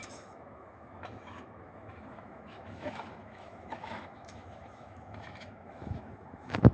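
Kitchen handling noise from a gujiya mould, dough and a steel plate: soft rustles and scattered small clicks, then a few sharper clicks near the end.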